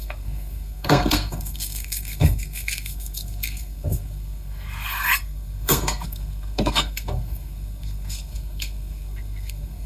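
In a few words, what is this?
pepper mill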